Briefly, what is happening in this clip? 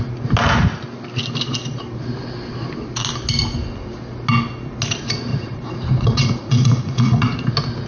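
Metal parts of a Hapstone RS knife sharpener being handled while it is taken apart and refitted: irregular clicks and clinks of a hex key, screws and aluminium brackets, with a few louder knocks and soft handling bumps.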